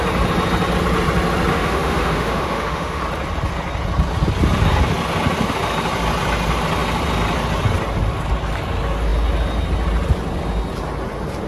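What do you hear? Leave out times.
Paccar MX-13 six-cylinder diesel engine of a DAF XF106 440 tractor unit idling steadily.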